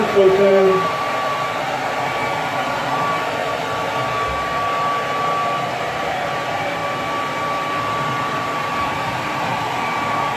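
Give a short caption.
Handheld hair dryer running steadily, blowing air over a wet dog's coat: an even rushing blow with a constant whine at one pitch.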